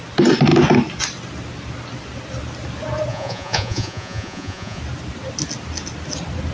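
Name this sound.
ruler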